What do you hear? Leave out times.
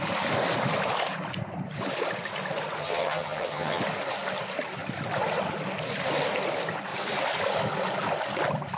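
Sea water washing and splashing close to the microphone, mixed with wind noise on the microphone.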